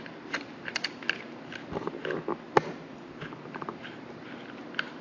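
Irregular light metallic clicks and taps from a driver with a 3 mm Allen bit as a bolt is tightened, with one sharper click about two and a half seconds in.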